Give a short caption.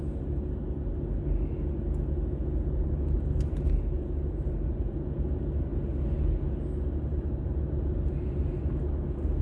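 A car driving, heard from inside.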